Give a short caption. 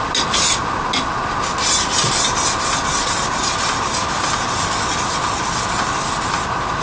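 An A2 steel blade being honed on a Norton translucent Arkansas stone, with a run of rubbing strokes.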